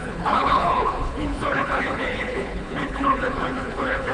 vienna, stephansplatz, solidaritäts kundgebung - wien, stephansplatz, solidaritäts kundgebung
cityscapes, recorded summer 2007, nearfield stereo recordings
international city scapes - social ambiences and topographic field recordings